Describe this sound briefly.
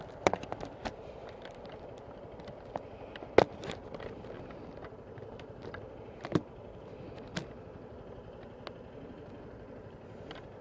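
Handling clicks and knocks on the recording device for the first part, over low background noise.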